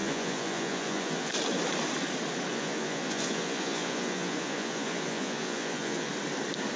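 Steady rush of a river flowing over rocks, with a brief splash in the water partway through.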